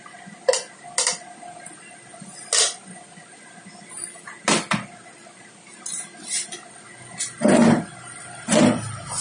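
Plastic bottles, cups and shaker lids knocked and set down on a plastic tray while a milkshake is being made: a handful of separate clicks and knocks, the loudest two near the end.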